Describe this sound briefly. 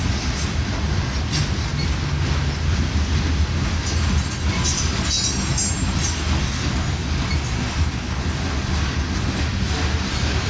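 Empty covered hopper cars of a freight grain train rolling slowly around a curve. The wheels give a steady low rumble on the rails.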